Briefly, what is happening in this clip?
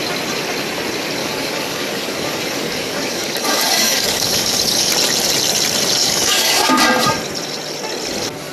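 Steady rushing of a mountain stream over stones.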